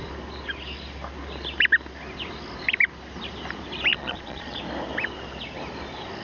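A newly hatched southern ground hornbill chick peeping: short, high squeaks, several in pairs, about once a second.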